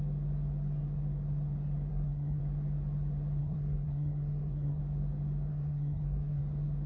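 A steady low hum, unchanging in pitch and level.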